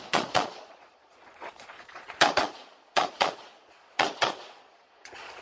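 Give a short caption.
Semi-automatic pistol fired through a USPSA stage, with sharp shots mostly in quick pairs and short gaps between groups, about thirty shots in all.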